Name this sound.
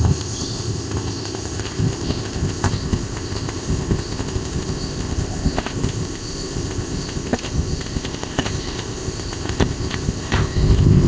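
sprayer pump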